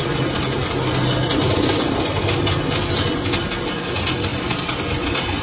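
Lathe running in a workshop: a steady low hum under a dense hiss of rapid, irregular clicks.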